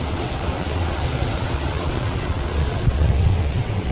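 Steady rush of moving water, an even hiss with no break, with a brief low rumble about three seconds in.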